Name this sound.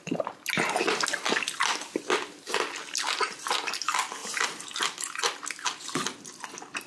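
eating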